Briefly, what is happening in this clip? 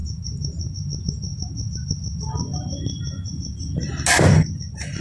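A cricket chirping in a fast, even pulse, high-pitched.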